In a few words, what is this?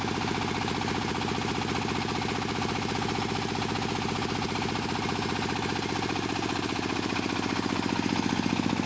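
diesel engine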